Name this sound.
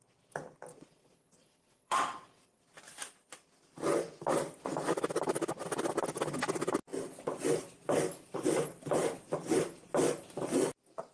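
coconut scraper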